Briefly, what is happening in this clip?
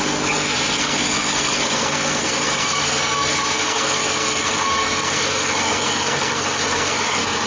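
Band sawmill running steadily with a constant machine hum. A hiss.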